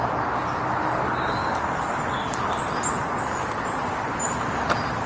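A few faint bird chirps over a steady rushing outdoor background noise, with a single small click about four and a half seconds in.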